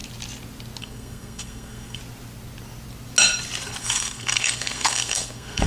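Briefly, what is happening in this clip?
Parchment paper lining a baking pan crinkling and rustling in repeated bursts as it is handled and straightened. The crinkling starts with a sharp knock.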